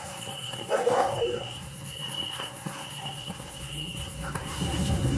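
Night ambience of crickets chirping in a steady pulse a little more than once a second, over a faster, higher-pitched insect trill. A short wavering call comes about a second in, and a low rumble builds near the end.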